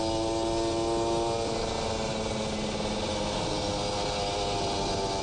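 Kawasaki Ninja RR two-stroke single-cylinder engine through an R9 Neo Mugello carbon racing exhaust, running at a steady cruise while riding, with road and wind noise. Its pitch shifts slightly about one and a half seconds in.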